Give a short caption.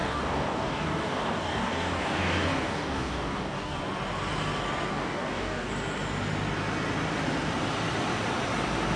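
Jet airliner engines. First a Boeing 737 is at takeoff thrust on its takeoff roll: a steady roar with a whine rising in pitch.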